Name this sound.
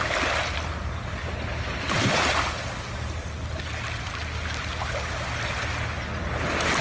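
ocean waves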